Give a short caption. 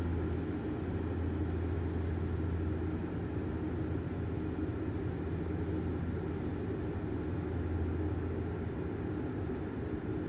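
Cabin drone of a Bombardier Dash 8 Q400 turboprop: the PW150A engines and six-bladed propellers making a steady low hum that swells and fades slowly, heard inside the cabin as the airliner descends toward landing.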